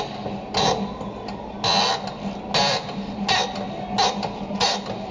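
Rhythmic squeaking from a fastener under the rear of a BMW E36 as it is worked back and forth with a hand wrench, about one squeak every two-thirds of a second, like bedsprings.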